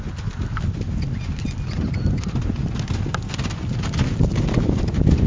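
Hoofbeats of two young Irish Sport Horses cantering loose on a soft dirt arena surface, an irregular patter of many hoof strikes.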